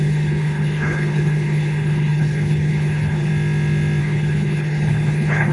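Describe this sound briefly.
Steady electrical hum, with five faint short sounds scattered through it.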